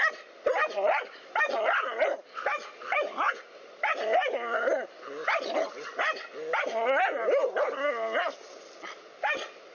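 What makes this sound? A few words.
dog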